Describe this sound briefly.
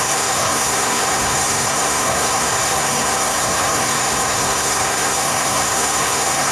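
Steady, even hiss with faint unchanging hum tones and no change throughout: the background noise of a silent 8mm home-movie transfer. Nothing in the filmed scene is heard.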